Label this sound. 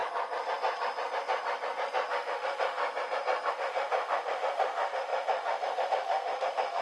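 model train sound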